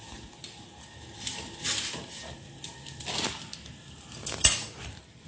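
Clinks and knocks of a stainless steel saucepan and its contents being handled on a gas hob, with short rustles of a plastic packet and one sharp knock about four and a half seconds in.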